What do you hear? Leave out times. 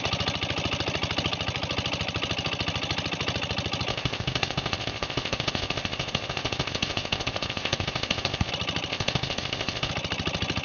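Engines driving the water-jet and slurry pumps of a small open-pit tin mine, running steadily at an even speed.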